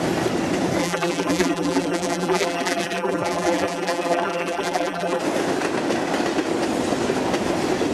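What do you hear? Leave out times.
Empty coal hopper cars of a freight train passing close by at about 48 mph: a steady rumble and rattle of wheels and car bodies, with a run of clicks over the rail joints.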